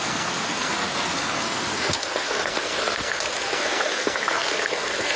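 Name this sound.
water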